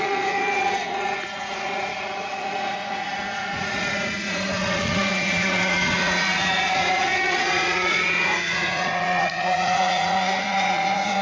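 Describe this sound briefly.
Quarter-scale Vario Bell 47G model helicopter with a Zenoah 26 two-stroke petrol engine flying overhead: a steady engine buzz and rotor sound whose pitch rises and falls several times as it passes and manoeuvres.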